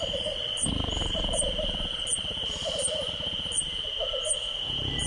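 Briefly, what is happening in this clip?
Jungle night ambience.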